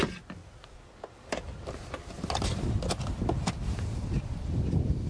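Plastic floor-rail grommets being prised out with a screwdriver and handled: a series of separate sharp clicks and knocks over a low rumble.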